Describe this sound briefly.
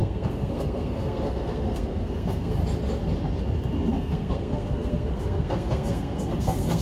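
Passenger train running, heard from inside the carriage: a steady low rumble with a few faint clicks from the rails.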